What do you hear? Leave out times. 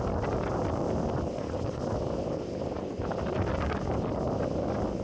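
Loud wind buffeting the microphone over a steady rush of churning sea water, with a pilot boat under way alongside a cruise ship's hull.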